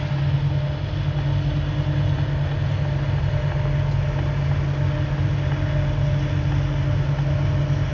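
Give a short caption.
New Holland FR9090 forage harvester, rated 825 hp, running steadily under load while chopping maize: a constant deep engine drone.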